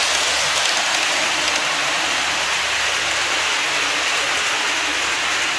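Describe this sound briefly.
Model train running on plastic track, making a steady rushing clatter of wheels and motor.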